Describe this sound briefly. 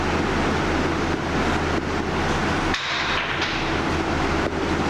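Steady, loud background noise with a constant low hum and hiss throughout, of a mechanical, traffic-like kind.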